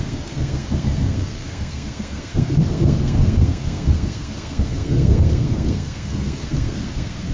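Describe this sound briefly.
Thunderstorm: steady rain hissing.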